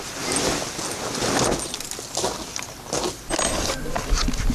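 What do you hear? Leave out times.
Camping gear being handled and set down on gravel: rustling of bags and fabric, footsteps on the stones, and irregular small clinks and knocks.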